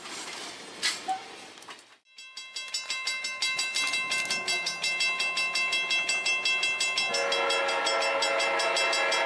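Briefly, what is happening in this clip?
Diesel locomotive air horn sounding: a short blast.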